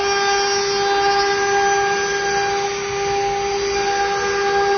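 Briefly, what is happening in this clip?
Spindle of a two-head 6090 CNC router running at a steady, even whine while its bit cuts into a wooden board, with the rasp of the cut underneath.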